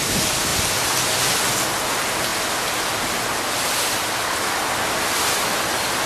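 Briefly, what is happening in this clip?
Strong wind storm blowing hard across the camera's microphone: a steady, dense rush of wind noise.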